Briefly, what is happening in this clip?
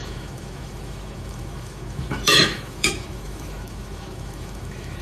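Metal spoon scraping and clinking against a hot pan of sizzling pork sisig.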